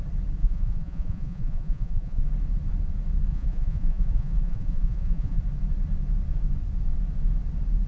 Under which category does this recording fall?
Soundscapes > Other